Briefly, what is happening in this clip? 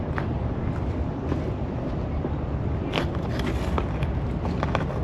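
Steady outdoor background noise with scattered sharp clicks.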